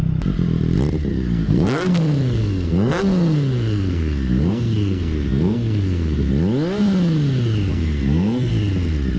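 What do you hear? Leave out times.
Triumph Street Triple RS inline-three engine with an SC Project SC-1 aftermarket exhaust, first running under way with its pitch stepping up and down through the gears.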